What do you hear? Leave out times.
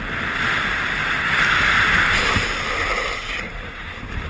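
Wind rushing over a helmet-mounted action camera, with longboard wheels rolling on asphalt, during a fast downhill run.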